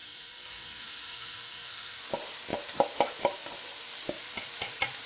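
Diced BBQ pork, shrimp and onion sizzling steadily in a hot wok. About halfway through, a quick run of sharp knocks and taps as the rice is dropped into the middle of the pan.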